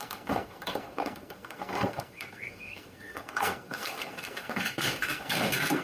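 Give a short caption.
Cardboard box and plastic packaging handled by hand: scrapes, taps and clicks as the box is opened and a clear plastic tray slid out.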